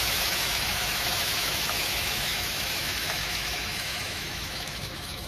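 Onions and codfish sizzling in a hot frying pan as cooking cream is poured in, the hiss slowly dying away as the cream covers the pan.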